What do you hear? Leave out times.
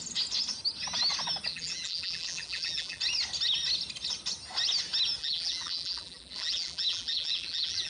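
Dense, continuous high-pitched chirping of many small birds, one call overlapping the next.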